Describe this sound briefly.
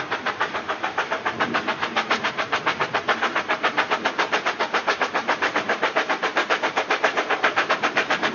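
Two Vale of Rheidol narrow-gauge 2-6-2T steam tank locomotives working double-headed, their rapid exhaust beats growing louder as the train approaches.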